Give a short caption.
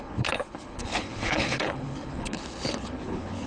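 Irregular sharp clicks, knocks and light clatter in uneven clusters: hands handling the wooden cabinet and open drawer of an antique hand-crank sewing machine, with small hard parts knocking against wood.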